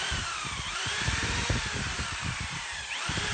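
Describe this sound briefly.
Corded electric hand drill spinning a wooden dowel rod while sandpaper is held against it: the motor whine rises and falls again and again as the trigger is squeezed and eased, over a scratchy hiss.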